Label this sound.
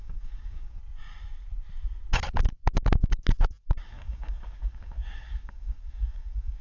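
breathing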